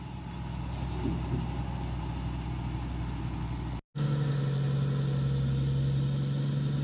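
Heavy diesel engines idling with a steady low drone. About halfway through, the sound drops out for a moment at an edit and returns louder and steadier.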